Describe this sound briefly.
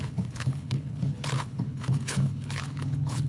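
Gloved hands grabbing and crumbling handfuls of dry brown dirt: grains crunch and pour back down in several rustling bursts.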